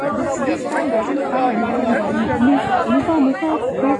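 Several people talking at once, their voices overlapping in a steady chatter.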